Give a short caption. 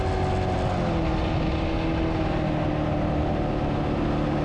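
Italika D125 125cc mini scooter engine running at a steady cruising speed.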